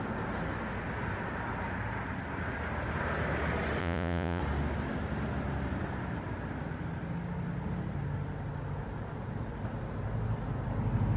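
A motor vehicle's engine running with a low hum, growing clearly louder over the last couple of seconds.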